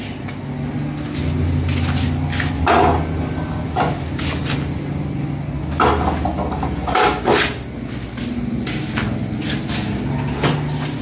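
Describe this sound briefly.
Metal tools and parts clinking and knocking against the buggy's steel frame and engine during hand work, about half a dozen sharp clinks with gaps between them. A low steady hum runs underneath.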